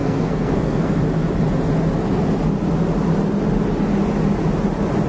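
Steady low drone of marine diesel engines from a harbour tug working alongside a departing cargo ship, with a steady rushing hiss over it.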